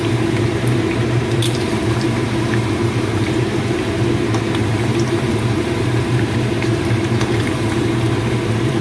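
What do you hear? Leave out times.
Chicken pieces deep-frying in a wok of hot oil: a steady sizzle and bubbling over a constant low hum.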